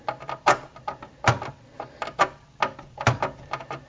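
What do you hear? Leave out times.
Screwdriver backing a long screw out of the plastic back panel of a Brother SE400 embroidery machine.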